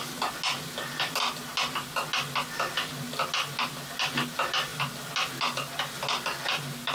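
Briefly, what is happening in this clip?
Benchtop milling machine's head being cranked up its column.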